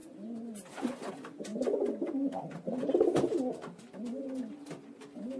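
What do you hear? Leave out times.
Domestic pigeons cooing over one another in repeated low, rolling phrases, with a couple of brief rustles among them.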